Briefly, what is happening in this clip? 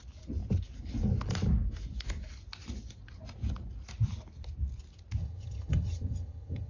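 Origami paper being folded, creased and tucked by hand: irregular crinkling and rustling.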